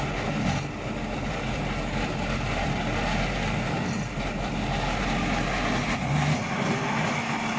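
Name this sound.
blender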